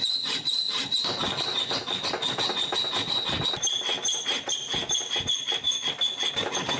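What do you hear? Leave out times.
A fine-bladed hand frame saw cutting into a Nordic gold euro coin clamped in a vise, with fast back-and-forth strokes and a high ringing from the metal.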